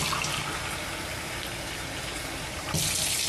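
Kitchen faucet running a steady stream of water into a drinking glass held over a stainless steel sink, the glass filling. The water gets louder and brighter about three seconds in.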